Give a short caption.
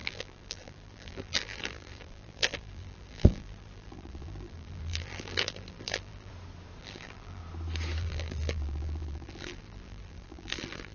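Pages of a glossy paper catalogue being flipped quickly by hand.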